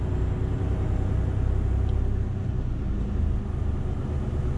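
Mercedes-Benz Actros truck cab interior while driving slowly: a steady low drone of the diesel engine and road noise.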